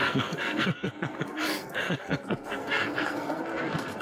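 Engwe Engine Pro folding fat-tire e-bike ridden fast over a dirt singletrack: a steady rush of wind and tyre noise, broken by many short, irregular rattles from the bike over the bumps.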